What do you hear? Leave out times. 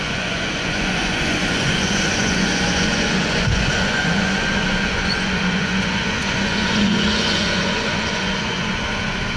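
Rental go-kart engines idling in a queue, a steady drone throughout, with indistinct voices over it.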